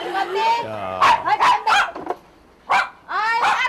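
Small Chihuahuas yapping in a run of short, high barks starting about a second in, with a brief pause midway. They are barking at a customer who means to take goods without paying.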